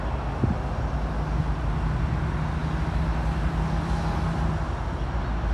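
Diesel freight locomotives approaching slowly, a steady engine drone mixed with wind rumble on the microphone. A low hum holds from about one and a half seconds in until about four and a half seconds in.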